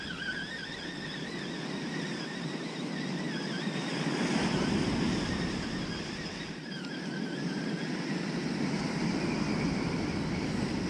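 Surf breaking and wind rushing over the microphone, swelling and easing, with the thin wavering whine of a spinning reel's gears being cranked as a hooked fish is reeled in; the whine pauses for a few seconds mid-way.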